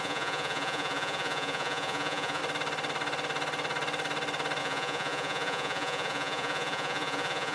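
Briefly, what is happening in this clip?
8mm film projector running, its motor and film transport making a steady, unchanging mechanical hum with several held tones.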